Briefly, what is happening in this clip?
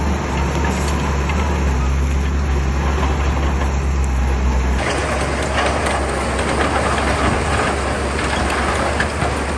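Heavy earthmoving machinery at work: large diesel engines running with a deep, steady rumble under a noisy mechanical clatter.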